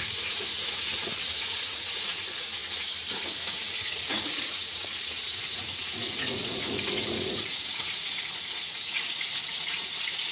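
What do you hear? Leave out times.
A neighbour's electric drill whines steadily through the wall.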